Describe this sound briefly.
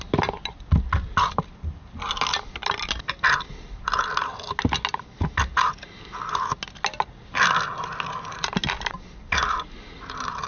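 Short sword blade splitting thin sticks of fatwood on a wooden board: scattered sharp clicks, taps and brief crackles as the wood splits apart.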